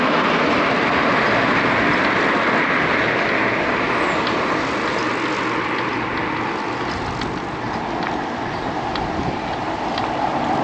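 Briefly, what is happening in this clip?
Road traffic going past a bicycle.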